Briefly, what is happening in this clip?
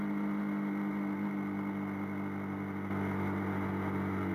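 AKT TT 250 Adventour motorcycle engine running while riding.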